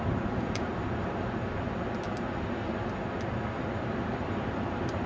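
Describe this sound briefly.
Two Boeing CH-47 Chinook tandem-rotor military helicopters flying past, heard as a steady, dense noise of rotors and turbine engines, heaviest in the low end.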